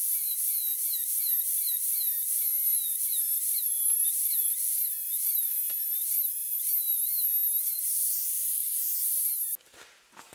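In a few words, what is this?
circlip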